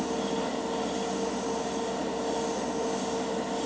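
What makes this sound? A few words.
electric motor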